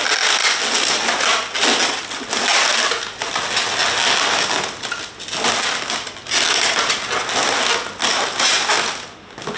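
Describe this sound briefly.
Inflated latex twisting balloons squeaking and rubbing against each other in irregular bursts as they are pressed and tucked into place.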